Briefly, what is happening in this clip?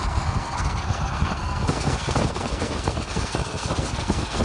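Steady wind and road rumble from a car driving at speed.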